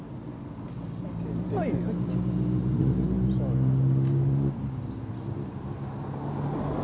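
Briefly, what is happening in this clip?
A motor vehicle's engine running with a steady hum in outdoor street ambience.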